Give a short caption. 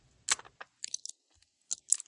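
Close-miked biting and chewing of a firm blue gummy jelly: a string of short sharp crunches and clicks at irregular intervals.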